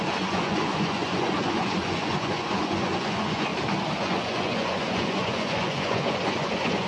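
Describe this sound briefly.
Small waterfall pouring over a rock ledge into a shallow pool: a steady, even rush of falling and splashing water.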